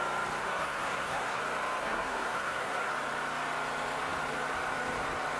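Steady noise of heavy hurricane rain and wind, with a faint steady hum underneath.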